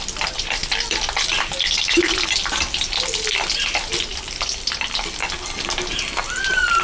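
Turmeric pieces frying in hot mustard oil in a kadhai, sizzling with many small crackles as they puff up, while a steel ladle stirs them.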